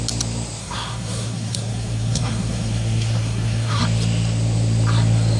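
Eating sounds: short sucking slurps as meat is drawn from cooked snail shells, with a few sharp clicks of shell. A steady low hum runs underneath and grows slightly louder.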